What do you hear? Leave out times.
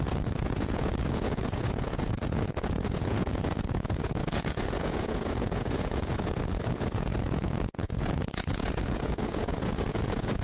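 Heavy storm rain and wind on a falcon nest box, a loud, steady rushing noise with a deep rumble from wind on the microphone.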